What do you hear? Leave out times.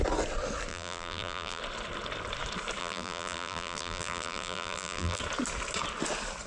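A ladle stirring a large pot of simmering liquid over an open wood fire, with scattered clicks and light crackling.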